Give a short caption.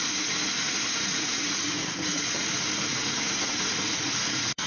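Electric hand mixer running at speed, its twin wire beaters whipping coffee, sugar and water into a thick foam in a glass bowl.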